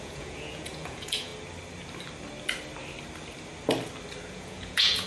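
People eating soft, creamy durian flesh by hand: quiet wet mouth sounds with a few short smacks, the loudest near the end.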